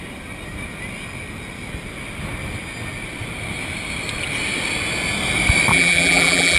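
Water lapping and sloshing around a camera held at the sea surface, while the jet engines of an approaching four-engine Boeing 747 on final approach grow steadily louder, a high whine and hiss taking over in the last couple of seconds.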